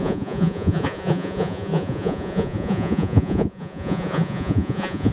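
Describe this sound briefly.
Steam tank locomotive pulling away with a train: a hiss of escaping steam.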